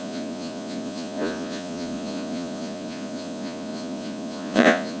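A spatula knocking against metal cookware while cake batter is scraped out of the bowl: a soft knock about a second in and one sharp, loud clack near the end. A faint, even ticking and a steady hum run underneath.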